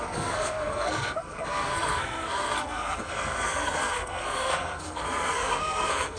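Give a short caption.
A flock of hens clucking continuously, many birds calling over one another.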